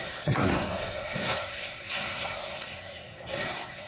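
Spatula stirring thick, wet cooked chana dal in a nonstick karahi: a few soft scraping, sloshing strokes of the lentil mixture against the pan, the clearest about half a second in.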